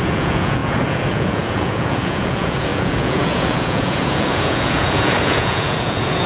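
British Airways Boeing 747-400 on final approach, its four Rolls-Royce RB211 turbofans giving a steady, loud jet engine noise with a faint high whine that sinks slowly in pitch.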